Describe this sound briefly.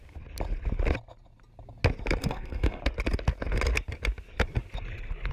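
Close handling noise on a GoPro as hands grip it and set it down on a concrete edge: a quick, loud run of scrapes and clicks from the housing and fingers rubbing on it.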